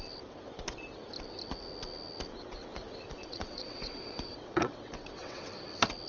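Crickets chirping in a quiet night ambience. About five seconds in there is a soft rustle, and about six seconds in a single light knock as a rolled scroll is set down on a table.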